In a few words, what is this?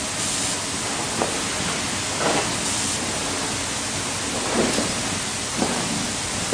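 paper rustling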